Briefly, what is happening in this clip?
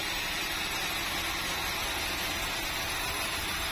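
Sawmill band saw running while hardwood timber is fed through it, a steady, even hiss of blade and machinery.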